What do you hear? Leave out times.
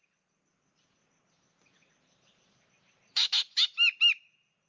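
Spangled drongo calling.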